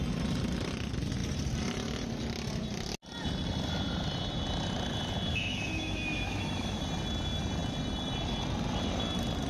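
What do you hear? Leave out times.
Busy street noise of vehicles and motorbikes running.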